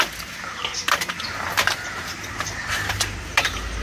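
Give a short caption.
Sharp cracks and snaps of a weathered plastic paint bucket being broken apart by hand.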